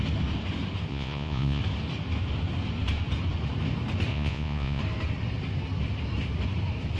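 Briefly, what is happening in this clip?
Small amusement-park tourist train running steadily along its track, heard from aboard an open carriage as a continuous rumble of the running gear.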